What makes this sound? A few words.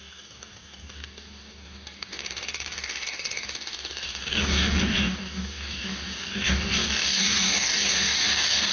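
paramotor engine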